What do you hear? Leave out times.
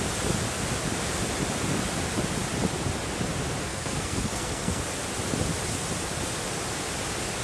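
Storm waves on Lake Superior breaking on the shore.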